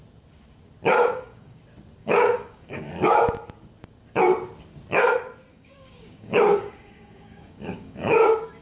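A dog barking in play, crouched in a play bow: about seven loud, short barks roughly a second apart, with a few softer ones near the end.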